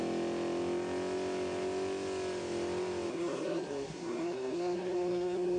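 VP Holden Commodore's 355 stroker V8 held at high revs during a burnout, the rear tyres spinning. The engine note stays steady, dipping briefly a little past halfway before coming straight back up.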